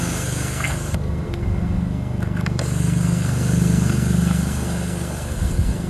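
Steady low motor drone that swells and fades slightly in loudness.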